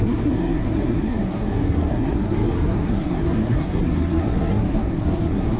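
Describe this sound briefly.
JR Central 313 series electric train running at a steady speed, a continuous rumble of wheels on rail with a steady motor hum, heard from inside the car.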